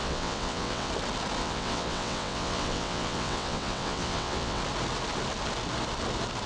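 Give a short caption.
Heavy rain pelting a car's windshield and roof, heard from inside the cabin while driving, as a loud, steady hiss with the car's low road noise underneath.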